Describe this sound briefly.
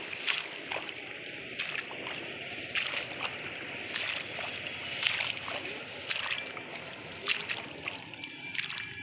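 Irregular rustling and swishing as someone walks through a rice paddy, the long rice leaves brushing past, with scattered short crackles.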